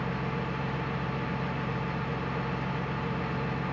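Tractor engine running at a steady speed, heard from inside the cab, while it drives the hydraulics for the cultivator's wing-fold cylinder.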